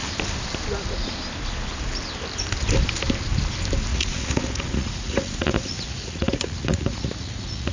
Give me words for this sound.
collab-20220426 RondaGuineueta Forest Birds Wind Humans
Urban Ambience Recording in collab with La Guineueta High School, Barcelona, April-May 2022. Using a Zoom H-1 Recorder.
Birds, Humans, Forest, Wind